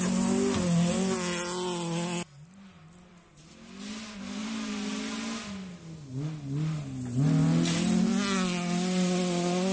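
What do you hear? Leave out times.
Rally car engines at full throttle on a gravel stage, the pitch rising and dropping as the cars change gear.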